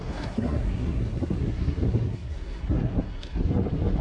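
Strong wind buffeting the microphone, a loud rumbling roar that swells and dips in gusts.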